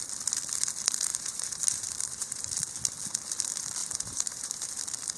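Brush fire crackling as low flames burn through shrubs and dry twigs: a dense, continuous run of small snaps over a steady high hiss.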